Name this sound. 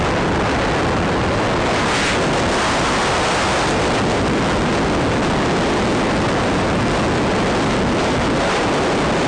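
wind noise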